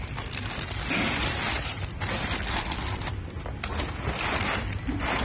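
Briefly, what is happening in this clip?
Plastic packaging bag crinkling and cardboard box rustling as a chandelier part is handled and unpacked, in several short bursts.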